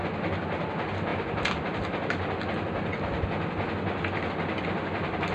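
A steady rumbling hiss throughout, with a few sharp clicks from a steel spoon scooping filling out of a steel tin and pressing it into a puri shell.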